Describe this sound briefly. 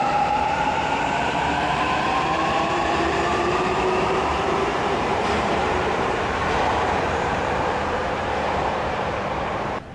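Toei Mita Line 6500-series train pulling away, its Mitsubishi hybrid SiC VVVF inverter whining over the running noise. The whine holds one steady tone.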